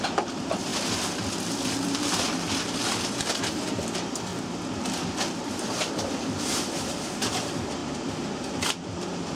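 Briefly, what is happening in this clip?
Plastic shopping bags rustling and crinkling as items are handled and packed into them, in irregular crackles, over a steady low hum.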